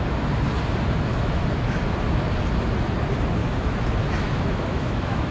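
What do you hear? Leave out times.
Steady low rumble of distant traffic and harbour noise, even throughout.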